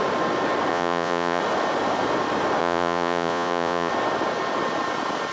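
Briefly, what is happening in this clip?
Zip line trolley pulleys running along the steel cable during a ride: a steady high whine over a continuous rush of noise.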